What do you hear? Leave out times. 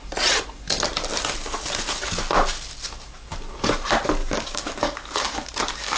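Plastic shrink-wrap torn off a sealed baseball card box.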